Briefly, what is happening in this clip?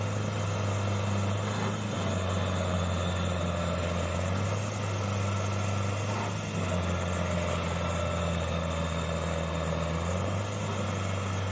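Fiat 640 tractor's four-cylinder diesel engine labouring as it pulls a heavily loaded trailer.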